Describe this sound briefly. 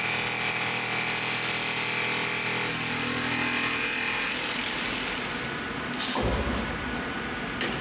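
Tormach 1100M CNC mill milling an aluminium block with an end mill.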